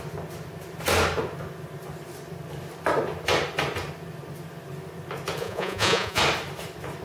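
Hand fluting pliers crimping the aluminium flanges around a wing rib's lightening holes to flatten the bowed rib: a sharp clack with each squeeze, five in all, the loudest about half a second in, over a steady low hum.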